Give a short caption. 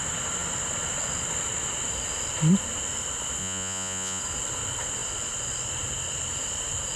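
Steady high-pitched chorus of crickets and other insects, over the low rumble of a diesel locomotive.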